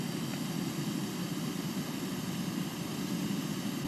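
Gas stove burner running with a steady low rumble of flame under a drink can that is heating water toward the boil.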